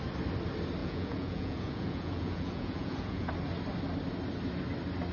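Steady low rumble of a stove under a large flat griddle as chopped onions, tomatoes and green chillies are stirred and fried on it, with a single light spatula click about three and a half seconds in.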